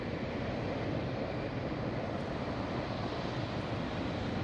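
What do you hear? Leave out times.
Several AT-3 jet trainers taxiing, their twin turbofan engines running steadily at low power.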